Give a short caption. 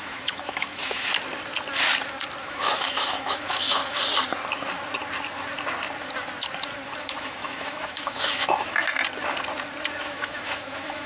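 Close-up chewing and crunching of fried frog, with many sharp, irregular clicks and smacks, over a steady low buzzing drone.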